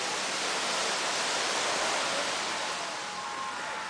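Small waves breaking and washing up a black-sand shore: a steady rush of surf that swells to its loudest about halfway through, then eases.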